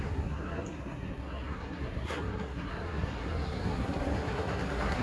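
Go-karts running around the track, heard as a steady low rumble that dips and then builds again toward the end, with a single click about halfway.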